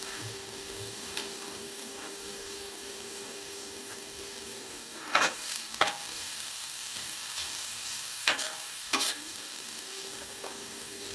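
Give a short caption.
Sliced onions and green bell peppers sizzling on a hot flat-top griddle, a steady frying hiss.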